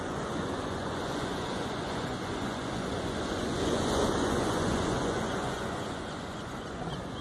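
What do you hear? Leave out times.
Pacific surf breaking on the beach with wind on the microphone.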